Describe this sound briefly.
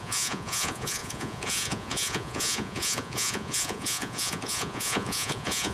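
Hand socket ratchet clicking in quick runs as it turns the new lower shock bolt in by hand, snugging it close to seated but not tightened.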